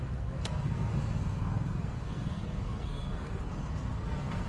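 Steady low rumble of street traffic, with one sharp click about half a second in.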